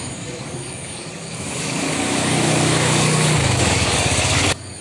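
A motor vehicle's engine running and growing louder, its pitch dropping a little near the end, then cut off abruptly about four and a half seconds in.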